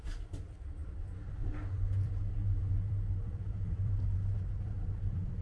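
Low, steady rumble of a Schindler lift car travelling downward, heard from inside the car, growing louder about one and a half seconds in.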